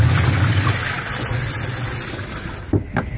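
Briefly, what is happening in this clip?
Bass boat livewell pump running, water gushing into the livewell with a low hum.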